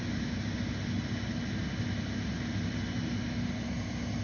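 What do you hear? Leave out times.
Fire engine's diesel engine running steadily at one constant pitch, a loud unbroken drone.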